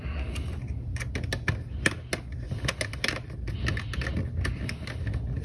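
Irregular small clicks and taps of a hex driver working M3x12 screws into 3D-printed plastic corner brackets on an acrylic panel, thickest in the first half.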